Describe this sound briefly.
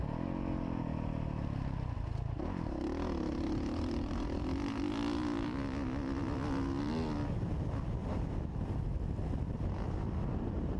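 Dirt bike engine revving up and backing off again and again as the bike is ridden around a motocross track, its pitch rising and falling with brief drops between pulls. Heard from a helmet-mounted camera with wind rushing on the microphone.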